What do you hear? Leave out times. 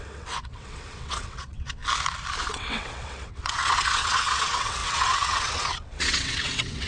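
Steel finishing trowel and edger scraping across the surface of a freshly poured concrete slab. The sound is a run of sweeping strokes, each a rasping hiss, with short pauses between them. This is the troweling stage of hand-finishing the slab.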